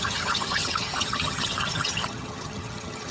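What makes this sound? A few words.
frying oil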